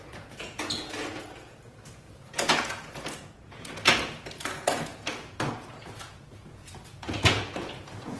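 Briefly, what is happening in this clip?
Hard plastic knocks, bumps and scrapes as a misting fan and its black plastic caster base are handled, tipped over and fitted together.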